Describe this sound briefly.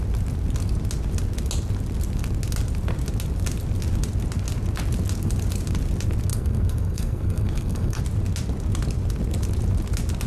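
Wood fire burning, with irregular sharp crackles and pops over a steady low rumble; a few pops are louder than the rest.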